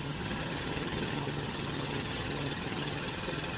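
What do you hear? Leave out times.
Riding mower's engine running steadily under load while its deck blades cut and shred brush.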